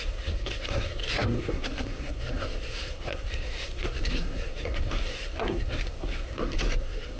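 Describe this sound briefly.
Scattered clicks, taps and rubbing from hand work with an adjustable wrench and thin copper tubing at an air-handler evaporator coil.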